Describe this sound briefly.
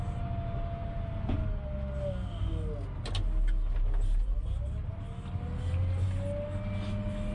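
Volvo wheel loader's diesel engine running under load, heard from inside the cab.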